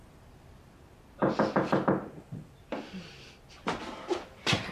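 Knocking on a door: a quick run of raps about one and a half seconds in, then a short rustle and a few more scattered knocks.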